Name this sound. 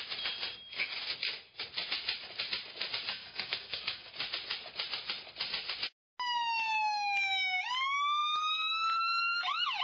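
siren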